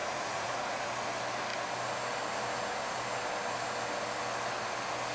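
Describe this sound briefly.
Electric heat gun blowing steadily on its hot setting through a reflector nozzle, shrinking heat-shrink tubing over a wire splice.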